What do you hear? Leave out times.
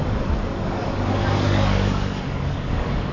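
Traffic.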